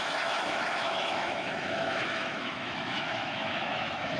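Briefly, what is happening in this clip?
Dornier 328JET's twin Pratt & Whitney Canada PW306B turbofans at take-off power during the take-off roll: a high engine whine over a rushing roar that grows much louder as the jet approaches, peaks as it passes, and drops in pitch as it goes by and lifts off.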